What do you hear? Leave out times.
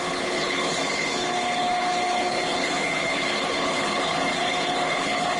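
A camshaft grinder running steadily with coolant, its wheel finish-grinding a main bearing journal of a Viper V10 camshaft. A steady machine hum.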